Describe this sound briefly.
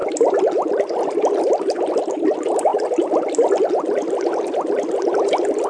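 Aquarium air bubbles bubbling continuously in water, a dense stream of small pops with no pause.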